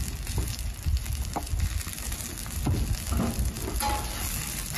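Cornmeal-crusted grit cakes and dollops of fat sizzling steadily on a hot flat-top griddle. A metal spatula knocks and scrapes on the steel griddle top a few times, loudest about four seconds in.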